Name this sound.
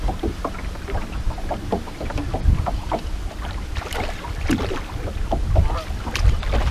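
wind and water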